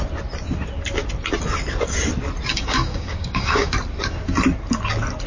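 Close-miked eating: irregular wet chewing and lip-smacking clicks as rice and side dishes are eaten by hand.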